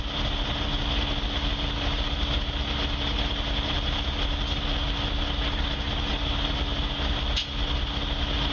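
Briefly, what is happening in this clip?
Diesel-electric freight locomotive idling steadily while stopped.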